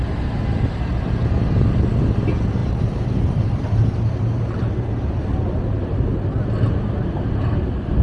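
Car engines running at low speed, a steady low rumble, with a louder surge near the end.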